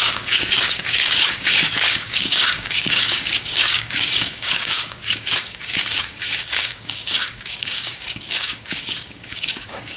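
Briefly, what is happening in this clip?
Cardboard pizza box being torn and crumpled by hand, a dense crackling and ripping.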